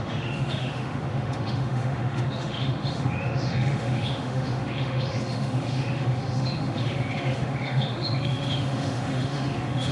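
Several songbirds chirping, with many short calls one after another, over a steady low hum.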